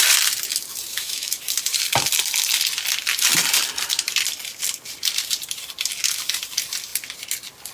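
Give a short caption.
Disposable plastic piping bag crinkling and rustling as it is squeezed out and handled, in irregular bursts.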